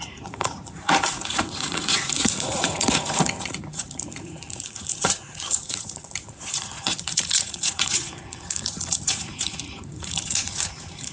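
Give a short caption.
Clear slime packed with small beads being poked and squeezed by hand, giving a dense, irregular crackling and popping.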